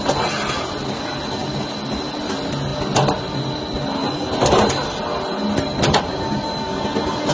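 Light gauge steel C/U channel roll forming machine running with a steady mechanical hum and a thin high whine, broken by five sharp clacks at uneven intervals.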